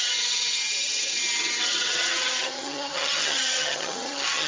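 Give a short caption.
High-speed hand-held rotary carving tool cutting into wood with a small bit: a steady motor whine over a hiss of cutting. The whine sags in pitch and recovers several times as the bit bites in under load.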